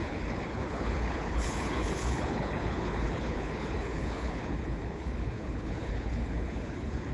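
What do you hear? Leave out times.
Freight train rolling past with covered hoppers and autorack cars, a steady rumble of wheels on rail.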